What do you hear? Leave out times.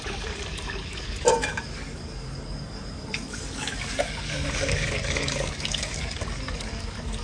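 Milk being poured from a plastic jug into aluminium pots, a steady gurgling stream.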